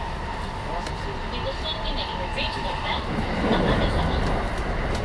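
JR 223 series 1000-subseries electric train running, heard from inside the passenger car: a steady low rumble of wheels on rail with a thin steady whine that fades out a little past halfway, after which the rumble grows louder for the last two seconds.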